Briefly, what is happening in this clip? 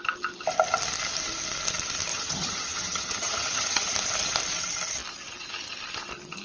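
A few light clicks of a steel spatula in a pot.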